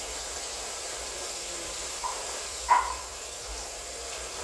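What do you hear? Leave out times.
Kitchen tap running steadily as red potatoes are rinsed under it.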